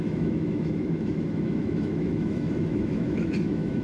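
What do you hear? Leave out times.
Cabin noise of a Boeing 737-800 moving on the ground: the steady low hum of its CFM56 jet engines with the rolling rumble of the airframe and landing gear, even in level throughout.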